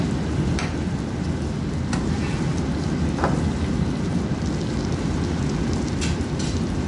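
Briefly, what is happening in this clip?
Marinated chicken, potato chunks and marinade sizzling and bubbling steadily in a hot nonstick frying pan, in a brief sauté before simmering. A few light clicks of a metal spoon stirring against the pan.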